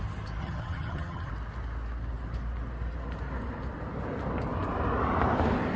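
A minivan driving past on the road, its tyre and engine noise swelling as it approaches, loudest about five and a half seconds in, then starting to fade.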